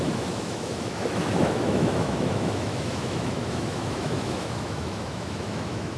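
Sea surf breaking and washing up a beach: a continuous rushing noise of waves, loudest about one and a half seconds in.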